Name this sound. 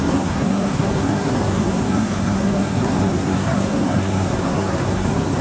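car engine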